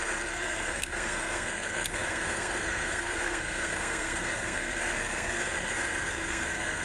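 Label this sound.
fan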